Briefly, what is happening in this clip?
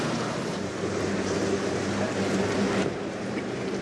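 A motoring sailboat's engine drones steadily under a loud rush of wind on the microphone and choppy water.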